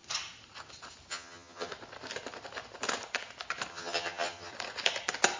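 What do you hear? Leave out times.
Close-up handling of a plastic toy makeup case: scattered plastic clicks, taps and rustles as its lid and latch are worked open and shut.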